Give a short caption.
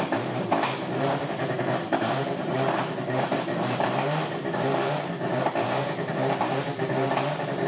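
Loud racing-car engine noise.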